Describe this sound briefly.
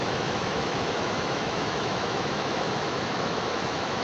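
Steady rush of surf breaking on a sandy beach, with some wind.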